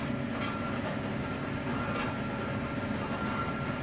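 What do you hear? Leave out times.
Steady din of factory machinery running, with a constant whine over the rumble and a few faint clanks.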